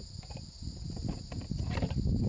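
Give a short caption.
Steady high-pitched insect drone, cicadas or crickets, with a few scattered clicks.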